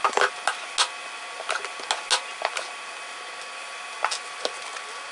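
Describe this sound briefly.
Handling a freshly unmolded loaf of cold-process soap.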